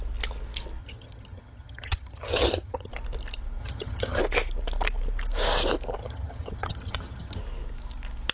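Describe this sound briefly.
A person chewing and biting into chili-covered pork, close to a collar microphone.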